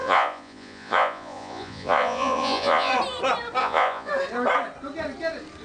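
A small dog barking, with a run of short barks from about two seconds in, mixed with people's voices.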